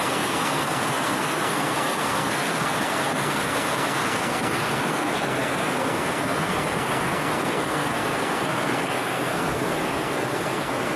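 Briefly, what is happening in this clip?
Mountain stream rushing over rocks as a steady hiss of water.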